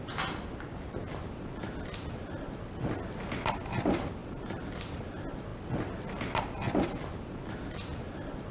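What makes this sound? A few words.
click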